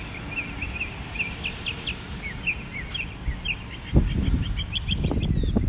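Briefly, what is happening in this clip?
Small birds chirping over and over in short calls above a steady outdoor hiss.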